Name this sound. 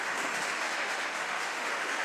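applause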